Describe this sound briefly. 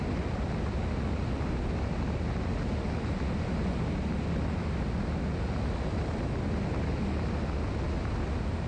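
Cessna 172 in steady cruise: a constant drone of the engine and propeller under heavy wind rush over the wing-mounted camera, with no change in pitch or level.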